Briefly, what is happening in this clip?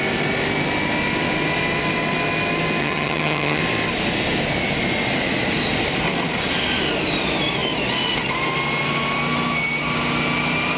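Lotus Esprit twin-turbo V8 race car engine under racing load, its revs repeatedly climbing, holding and dropping back through gear changes. Heavy wind and road noise runs underneath.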